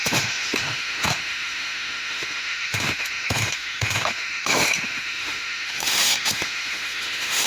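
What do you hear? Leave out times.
Plant stalks and leaves rustling and snapping in short, sharp clicks as they are handled and broken, irregular and clustered in several groups. Under them runs a steady high-pitched drone.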